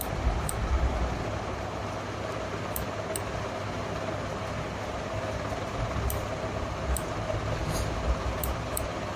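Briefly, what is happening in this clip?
Computer mouse clicking many times at an irregular pace, sometimes in quick pairs, as short smudge-tool strokes are made, over a steady background hum.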